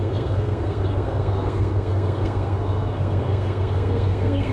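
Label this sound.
bird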